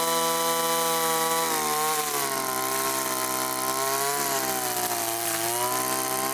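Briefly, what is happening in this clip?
Two-stroke gas string trimmer running.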